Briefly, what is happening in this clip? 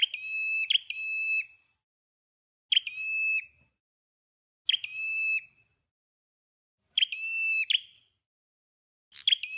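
Ashy tailorbird singing.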